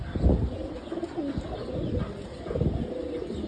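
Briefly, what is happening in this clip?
Male domestic pigeons cooing, several low coos that rise and fall.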